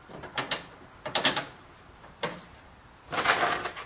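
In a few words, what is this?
metal bracket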